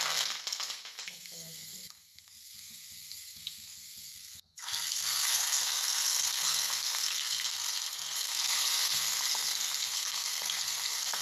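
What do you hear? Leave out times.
Curry leaves hitting hot oil in an iron kadai, a loud burst of crackling and sizzling that quickly dies down.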